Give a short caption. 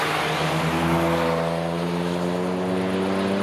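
Cars driven hard on a racetrack, engines revving as they pass one after another.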